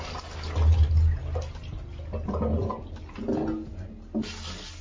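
A ceramic squat toilet being flushed: water gushes into the pan and then thins out as it drains. Near the end a fresh loud rush of water starts suddenly.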